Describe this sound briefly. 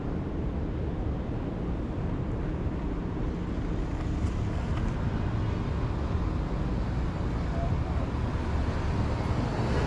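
Steady rumbling road noise of inline skate wheels rolling over asphalt, mixed with wind buffeting the microphone and the hum of city traffic.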